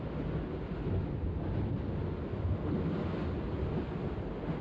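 Sea water surging and sloshing in the gaps between concrete breakwater blocks, with wind buffeting the microphone.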